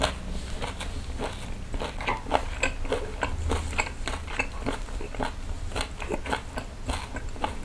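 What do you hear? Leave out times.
A person chewing a big mouthful of boiled pork wrapped in salted napa cabbage with kimchi, close to the microphone: crunching, with irregular sharp crunches throughout.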